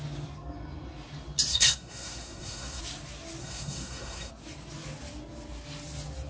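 Metal spoon giving a quick pair of sharp clinks about two seconds in, then scraping and rubbing softly as cooking oil is smeared over rolled chapati dough.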